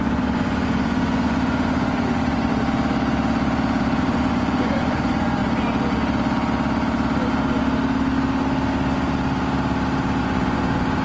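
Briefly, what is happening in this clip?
Fire truck's pump engine running steadily under load, with the hiss of water jetting from a ground monitor nozzle through hose lines.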